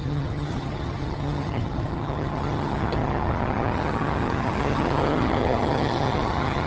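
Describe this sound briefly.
Road traffic noise from cars on the dual carriageway alongside, over a steady low rumble, picked up by a camera on a moving bicycle's handlebars.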